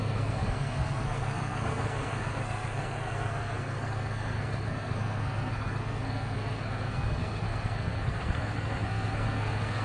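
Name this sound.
tractor engine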